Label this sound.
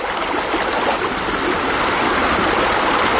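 waterfall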